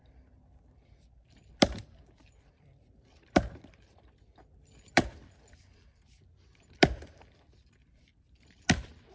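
An axe chopping into a log lying on the ground, six hard strikes about two seconds apart.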